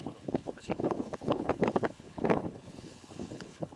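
Wind buffeting the microphone in irregular gusts, over the running and clatter of a tractor-pulled Kobashi GAIA levee-forming machine shaping a paddy bank.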